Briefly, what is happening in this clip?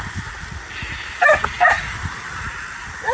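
Young working dog barking at sheep as it works them round a yard: a yard dog's free bark.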